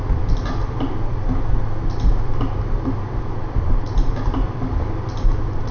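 Computer mouse clicking about half a dozen times at uneven intervals as faces are selected one after another, over a low steady hum.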